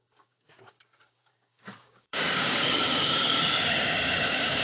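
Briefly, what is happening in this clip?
Gas furnace starting up on its new control board: a faint low hum and a few clicks.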